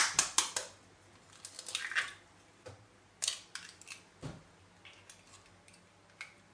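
Eggs cracked on the rim of a glass bowl: four quick, sharp taps at the start, then softer clicks and knocks of eggshells being broken open and handled while a yolk is separated from its white.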